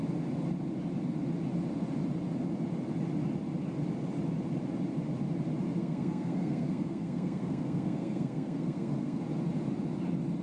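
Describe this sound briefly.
Steady cabin rumble of a Boeing 757-200 climbing after takeoff: the jet engines and rushing airflow heard from inside the cabin at a window seat by the wing.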